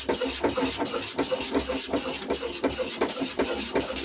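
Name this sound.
spatula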